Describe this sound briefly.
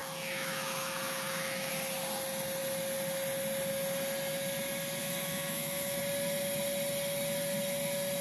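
Armor All AA255 wet/dry shop vacuum running with a steady motor whine and a rush of air, sucking dirt, dust, dog food and dog hair off a carpet through its narrow crevice nozzle.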